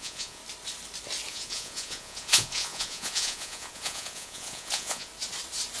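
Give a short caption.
A kitten batting and pouncing on crumpled clear plastic film: irregular crinkling and rustling with the patter of paws on a rug.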